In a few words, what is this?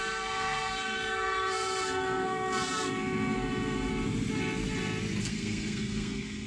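train horn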